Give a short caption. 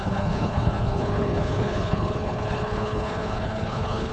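Race car engine heard from inside the stripped, caged cabin, running hard under racing load.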